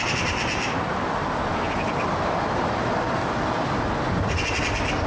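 An animal's harsh, rapid rattling call, about a dozen pulses a second, heard twice about four seconds apart with a faint short burst between, over steady outdoor background hiss.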